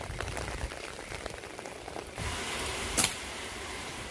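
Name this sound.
rain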